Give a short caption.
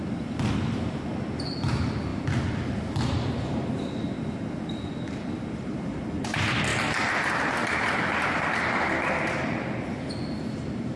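A basketball bouncing on a gym floor, a handful of separate bounces, as a player dribbles before a free throw.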